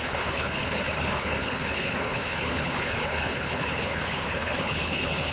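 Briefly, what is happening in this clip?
Belarus tractor diesel engine running at a steady speed, driving a sawmill band saw.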